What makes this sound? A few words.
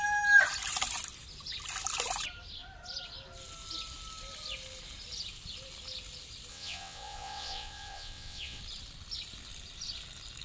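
rooster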